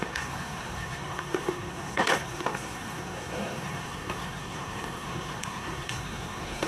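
Scattered clicks and knocks from a 12V cordless drill being handled, the loudest a close pair about two seconds in, over a faint steady hum; the motor does not run.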